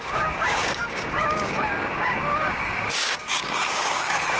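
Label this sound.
goose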